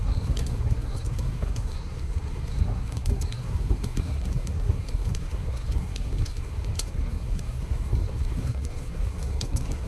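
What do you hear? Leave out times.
Hearth fire crackling with scattered sharp pops, while crickets chirp in a regular, steady rhythm over a constant low rumble.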